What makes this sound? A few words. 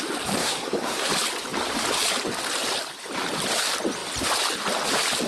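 wading footsteps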